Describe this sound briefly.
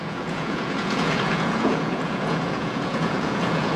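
Diesel locomotive hauling a passenger train drawing nearer and passing close by.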